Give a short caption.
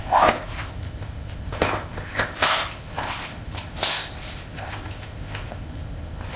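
Handling noises from an AK-pattern rifle on its sling and a chest harness rig.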